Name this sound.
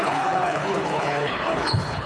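basketball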